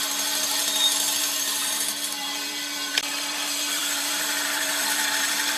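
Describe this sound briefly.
Bandsaw running with a steady motor hum while its blade cuts through a thick wooden block, a continuous hiss of sawing.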